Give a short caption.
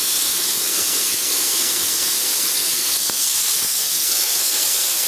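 Soda blaster (TESI 40 Eco Line) running: a steady, loud hiss of compressed air and soda abrasive from the hand-held nozzle, blasting the surface of weathered wood.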